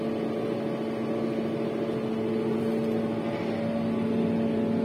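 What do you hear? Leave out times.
Erkunt 125 CRD tractor's diesel engine running steadily under load while pulling a tillage implement, heard from inside the cab as a constant drone.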